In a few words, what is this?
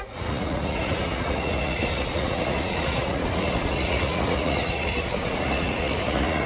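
train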